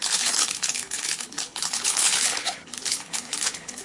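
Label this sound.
foil wrapper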